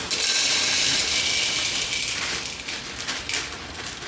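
Dry cereal being poured from crinkling plastic box liners into bowls: a burst of rustle and rattle starting about half a second in that dies down after a couple of seconds, with a few crackles of the bags.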